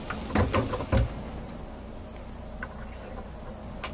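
Light metallic clicks and taps from handling the break-open action of a Thompson Center G2 frame and .45-70 Contender barrel: a few quick clicks about half a second to a second in, then one sharp click near the end as a brass cartridge goes into the chamber.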